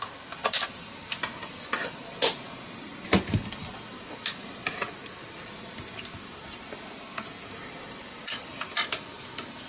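Scattered clicks and light knocks from handling a handheld oscilloscope on a workbench: setting it down and pressing its buttons. The sharpest clicks come about two and a half seconds in and as a close pair near the end.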